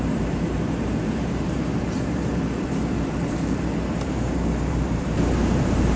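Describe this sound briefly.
Steady, loud drone of heavy machinery running.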